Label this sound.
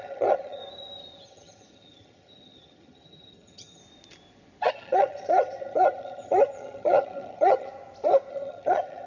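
animal call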